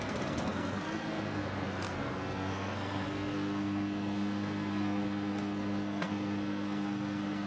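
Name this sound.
factory machinery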